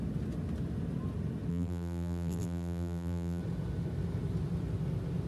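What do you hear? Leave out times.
Steady low roar of an airliner's engines and airflow, heard from inside the cabin in flight.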